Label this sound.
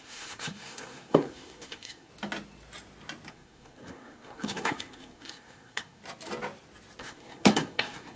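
handling clatter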